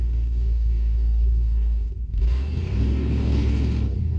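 Loud exhaust of an early-1980s hearse heard from inside the rear compartment. It runs steadily, drops off briefly about two seconds in, then picks up louder as the car accelerates.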